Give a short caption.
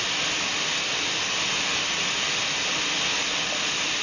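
A steady, loud hiss with no breaks or changes.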